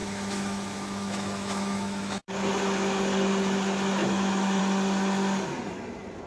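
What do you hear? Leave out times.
Electric wet grinder running, its motor giving a steady hum under a grinding rush as it grinds wet green paste, with two brief dropouts.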